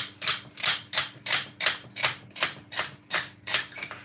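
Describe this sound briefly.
Knife chopping celery on a wooden chopping board.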